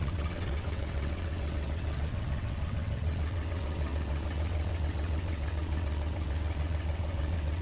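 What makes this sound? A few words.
tractor engine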